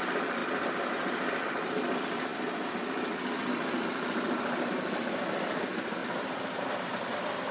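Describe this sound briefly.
Villiers MK25 stationary engine running steadily, belt-driving a 12-volt generator.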